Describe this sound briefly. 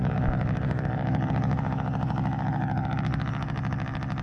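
Tomos automatic moped's small two-stroke engine racing over a dirt motocross track.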